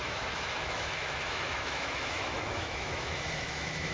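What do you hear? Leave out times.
Airbus A320 twin jet engines running at high power on the runway.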